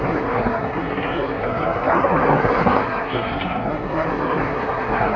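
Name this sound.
sea waves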